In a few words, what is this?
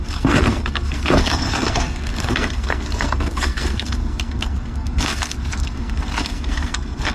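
packing paper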